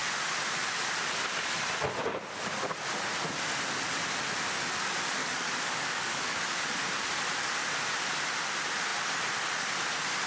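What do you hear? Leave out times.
Heavy rain pouring down steadily.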